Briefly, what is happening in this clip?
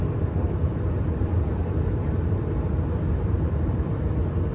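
Cabin noise of a Jetstar Airbus A320-200 in flight: a steady, loud rumble of engine and airflow.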